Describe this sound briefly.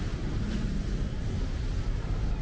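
Rainy city street: a steady hiss of rain over a loud, uneven low rumble.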